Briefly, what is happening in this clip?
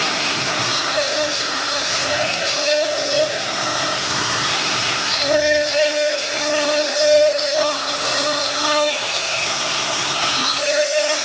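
1325 CNC wood router cutting a pattern into a wooden sheet: its spindle and bit make a steady hiss of cutting.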